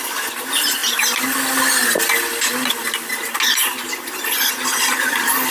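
Spatula stirring and scraping through upma in a nonstick pan, with scattered light clicks and scrapes.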